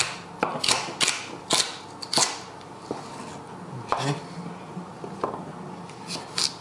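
Chef's knife chopping celery on a wooden chopping board: a quick run of sharp knocks of the blade on the board, about three a second, then slower, scattered cuts. A short rasping sound near the end.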